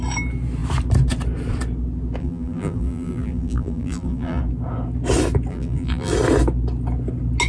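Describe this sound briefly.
Close-up eating of instant ramen: chewing, with scattered small clicks of chopsticks against the bowl.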